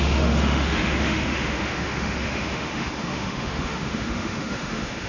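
A vehicle passing by: a low rumble with a hiss of engine and tyre noise that swells about half a second in and then slowly fades into steady street noise.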